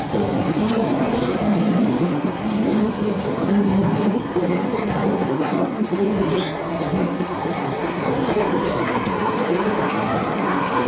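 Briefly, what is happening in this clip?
Tobu 20000 series electric train heard from inside the car while it runs: wheels rumbling and clacking on the rail over a steady hum. Through it comes the intense knock of a flat spot on a wheel, which comes and goes as the load shifts between the left and right wheels on a canted curve.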